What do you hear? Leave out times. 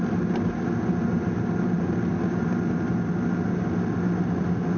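Steady cabin drone of a Boeing 747-400's turbofan engines running at low power on the ground, heard from inside the passenger cabin, with several held tones and no rise in power.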